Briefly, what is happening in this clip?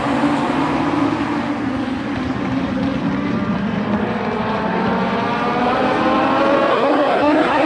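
A pack of Legends race cars, each with a four-cylinder Yamaha motorcycle engine, running hard past on an oval track, many engines at once.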